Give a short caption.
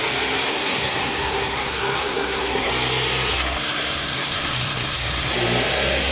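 Dyson V15 Detect cordless stick vacuum with the High Torque cleaner head running over a rug.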